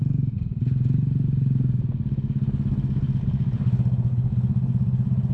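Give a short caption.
Motorcycle engine running steadily while riding.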